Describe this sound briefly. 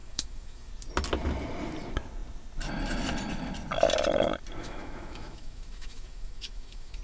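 Light clicks and rustling from small plastic model parts and plastic rod being handled and pressed together.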